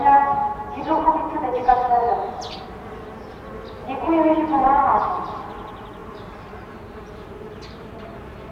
Alšova, Židlochovice, Czechia - City radio announcements in Židlochovice
City radio announcement. The mayor of the town speaks to seniors because of Covid 19. He offers help. There is also a challenge when the town of Židlochovice is looking for volunteers for sewing masks. Recorded in Židlochovice, South Moravia by Tomáš Šenkyřík
17 March 2020, 09:30